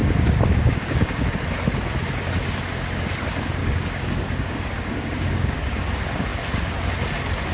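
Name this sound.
vehicle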